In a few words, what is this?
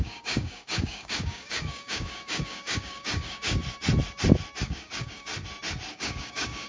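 breathing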